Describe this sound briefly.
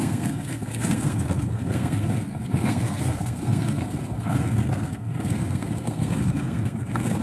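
Top-load washing machine agitating a load of jeans in water: a steady low churning and sloshing of water and wet denim in the tub.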